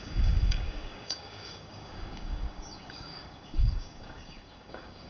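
Fork clicks and low muffled thumps close to a clip-on mic as cake is cut and eaten off a plate. Faint bird chirps sound behind.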